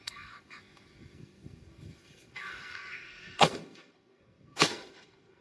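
Two shotgun shots about a second apart, the first louder. Before them, crows caw.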